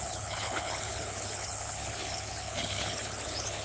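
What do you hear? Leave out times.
Insects buzzing steadily in a continuous chorus, with a few faint clicks scattered through it.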